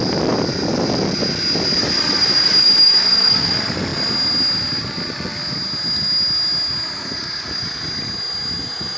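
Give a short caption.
Mikado Logo 600 electric RC helicopter in flight: a steady high-pitched whine over rotor noise that swells and fades several times as it passes close and moves away.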